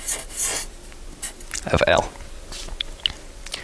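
Felt-tip marker making short strokes on flipchart paper: faint scratching and a few light ticks. A man's voice says "of L" about two seconds in.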